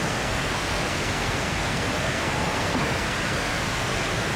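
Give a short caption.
A FlowRider surf simulator's pumped sheet of water rushing steadily up its ramp, a loud, unbroken rush of water.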